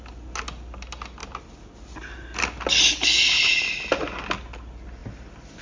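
Irregular light clicks and taps, with a louder stretch of rustling hiss from about three seconds in that lasts just over a second.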